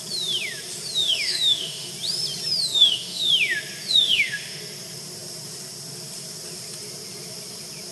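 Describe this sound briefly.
Steady outdoor insect chorus, an even high hiss.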